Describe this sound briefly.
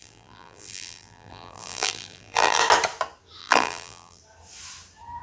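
A metal spoon clinking against the batter bowl as batter is scooped.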